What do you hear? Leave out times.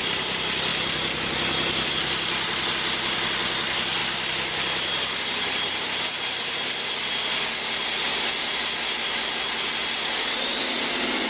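Cummins ISX15 15-litre inline-six diesel running on a test stand, with a steady high-pitched whine over the engine sound.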